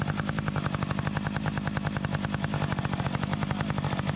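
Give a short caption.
Vintage Stihl 031 two-stroke chainsaw, fitted with two stacked carburetors, catching on a cold start and running. The throttle is blipped a few times.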